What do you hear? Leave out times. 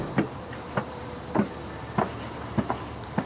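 Footsteps climbing stone stairs.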